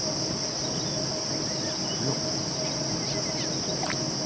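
Steady high-pitched insect chorus, with a single sharp tick about four seconds in.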